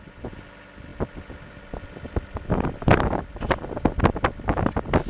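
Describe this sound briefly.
Engine of a hybrid sonic/rotary drilling rig running steadily.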